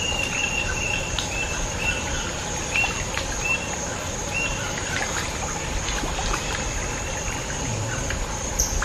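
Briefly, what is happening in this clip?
Tropical forest creek ambience: a steady high insect drone throughout.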